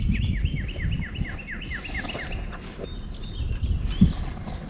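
A bird singing a fast run of about ten short notes, each sliding downward, in the first half, over a faint low rumble. A soft knock comes about four seconds in.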